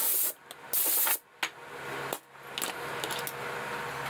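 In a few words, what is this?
hand file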